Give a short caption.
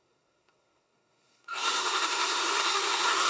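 Cordless drill/driver driving screws through a sheet-metal flange into a wooden cam.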